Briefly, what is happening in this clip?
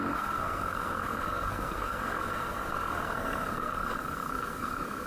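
GasGas EC300 two-stroke enduro motorcycle engine running while the bike is ridden.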